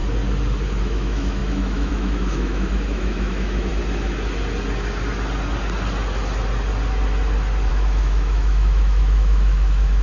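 2004 Ford Thunderbird's 3.9-litre V8 engine idling steadily.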